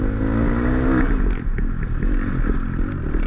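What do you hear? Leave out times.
Off-road dirt bike engine revving up and down without a break as it is ridden hard over rough trail, heard from on the bike, with clattering over the bumps.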